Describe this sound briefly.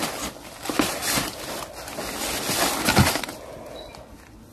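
A rooster clucking as it is caught and held by hand, amid rustling of dry bamboo leaves underfoot.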